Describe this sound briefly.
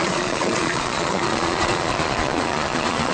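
A large vehicle's engine running steadily close by, loud and even, with a few scattered knocks on the metal loading ramp.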